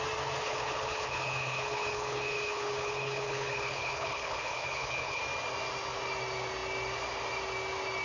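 RIDGID 600 hand-held power drive running in forward, turning a die head to cut threads on 1-1/4-inch pipe: a steady electric motor whine whose pitch drops a little toward the end as the die cuts.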